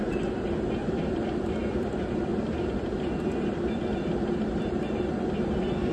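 Steady low hum over even background noise, unchanging throughout, with faint scattered high ticks.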